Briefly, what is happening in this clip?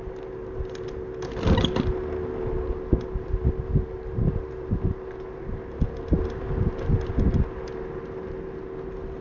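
Electric scooter motor whining at a steady pitch while riding, with frequent knocks and rattles from the scooter over the road surface.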